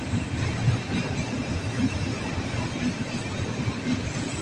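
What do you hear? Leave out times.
Container flat wagons of a freight train rolling past.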